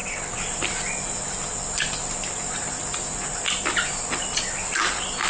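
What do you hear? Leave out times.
Mouth sounds of someone eating fried rice vermicelli by hand: scattered short wet clicks and smacks of chewing.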